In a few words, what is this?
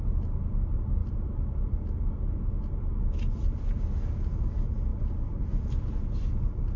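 car interior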